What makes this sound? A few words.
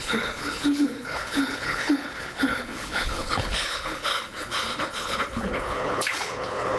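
urination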